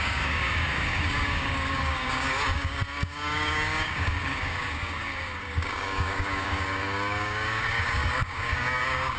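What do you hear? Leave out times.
Rotax Max Junior 125cc single-cylinder two-stroke kart engine running at racing speed, its pitch repeatedly climbing as it accelerates out of corners and dropping off as it slows into the next one, with a few brief dips in level.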